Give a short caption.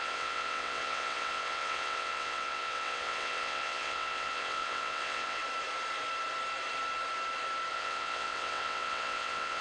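Tilting vacuum mixing machine running its blending agitator and high-speed homogenizer.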